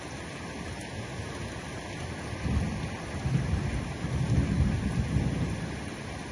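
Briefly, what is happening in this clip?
Heavy rain falling steadily.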